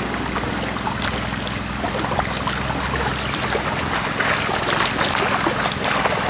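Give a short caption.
River water running over stones, with wind buffeting the microphone. Rustling footsteps come through grass along the bank, and faint bird chirps sound a few times.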